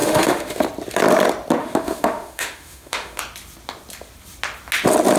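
Small plastic wiffle balls being caught in a gloved hand and dropped onto carpet: light sharp taps between three bursts of rustling.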